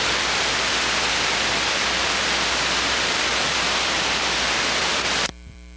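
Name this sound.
tape static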